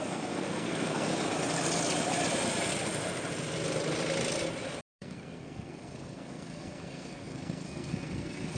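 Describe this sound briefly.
Racing go-karts passing close by, their small engines swelling and fading as each kart goes past, several times over.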